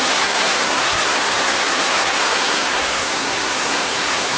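Shallow river running over rocks and boulders: a steady, even rush of water.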